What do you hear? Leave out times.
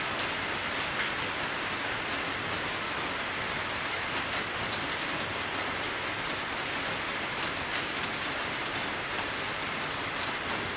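Steady rainfall: an even hiss with faint ticking of individual drops, with no thunder.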